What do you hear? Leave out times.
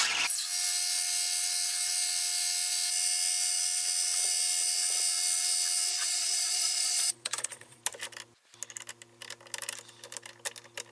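Metal lathe running and cutting brass stock, heard in several edited pieces.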